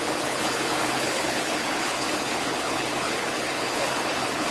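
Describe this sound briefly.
Steady hum and hiss of a Taipei Metro C381 train standing at an underground platform, its air-conditioning and onboard equipment running.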